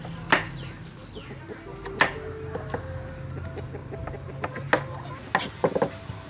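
A large kitchen knife chopping through pumpkin onto a thick wooden chopping block: about six sharp chops, a second or more apart, coming quicker near the end. Chickens cluck in the background.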